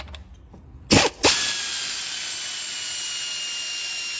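Pneumatic air ratchet undoing a 10 mm exhaust manifold nut: a short blip of the trigger, then the tool runs steadily with a high, airy whine that slowly sinks in pitch. A few light clicks of the socket going onto the nut come first.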